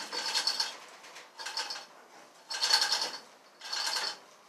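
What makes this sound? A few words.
power wrench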